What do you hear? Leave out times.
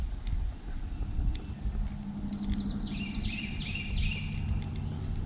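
Water trickling and moving around a kayak drifting in a shallow river, under a steady low rumble.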